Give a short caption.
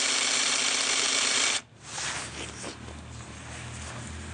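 Cordless jigsaw cutting through tile.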